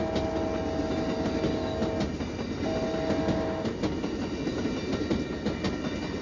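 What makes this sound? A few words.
passenger train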